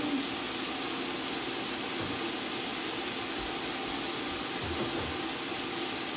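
Chopped onions, celery and bell pepper sizzling steadily in a pot on the stove, a constant hiss with a faint steady hum under it. A brief low hum-like sound, the loudest thing here, comes right at the start.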